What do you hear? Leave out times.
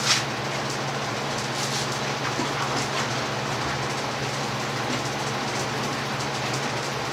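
Steady whir of room fans and an air conditioner running, with a constant low hum.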